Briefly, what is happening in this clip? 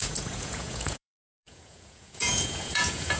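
Kachoris deep-frying in a wok of oil: a faint, even sizzle with scattered light clicks and taps.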